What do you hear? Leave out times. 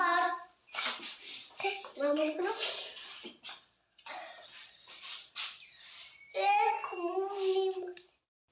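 Indistinct voices, among them a child's high voice, talking and calling out in short bouts in a small room.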